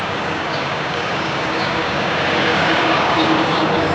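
Steady rushing outdoor background noise with a low hum, growing a little louder about halfway through, and faint high bird chirps now and then.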